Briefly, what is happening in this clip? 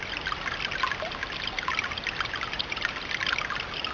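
Garden rock fountain trickling steadily, water splashing and dribbling over the stone in a constant patter of fine droplets.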